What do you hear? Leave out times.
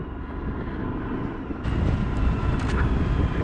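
Motorcycle riding on a gravel road: engine running under wind and tyre noise.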